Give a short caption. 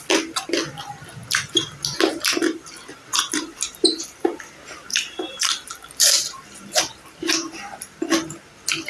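A person chewing a mouthful of rice and boiled egg eaten by hand.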